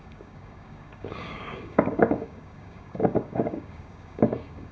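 A short breath through the nose, then four quick clusters of light clicks and taps, each cluster of two or three clicks, the last near the end the sharpest.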